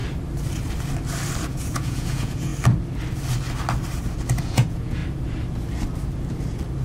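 Heavy-paper flash cards handled softly: a faint sliding rustle, then a few light taps and clicks of the card edges.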